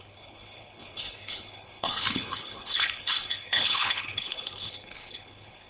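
Metal spoon tossing a dry chaat mix of potato crisps and nimko in a glass bowl, clinking and scraping against the glass with the rustle of the crisps. It comes in irregular bursts starting about one and a half seconds in, the loudest near the start and just before the halfway mark.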